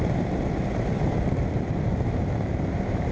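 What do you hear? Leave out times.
Paramotor engine and propeller running steadily at cruise in flight, a loud continuous engine drone with airflow noise.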